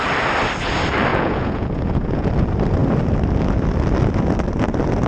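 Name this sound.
wind noise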